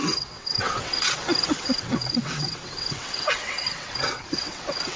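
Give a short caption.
An insect chirping in an even, rapid pulse at one high pitch, with scattered clicks and rustles.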